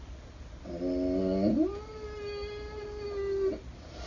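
A cat yowling: one long call, low for about a second, then sliding up in pitch and held for about two seconds before it stops.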